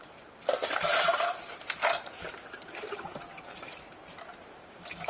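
Stainless-steel bowls and pots clattering and scraping against each other as dishes are washed by hand in basins. The loudest clatter comes about a second in, with a sharp clink at about two seconds and softer knocks after.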